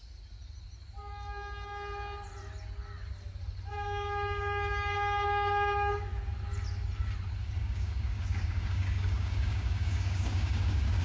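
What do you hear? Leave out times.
Twin WDM3D diesel locomotives with ALCO 16-cylinder engines approach at speed at the head of a passenger train. Their low rumble grows steadily louder as they near.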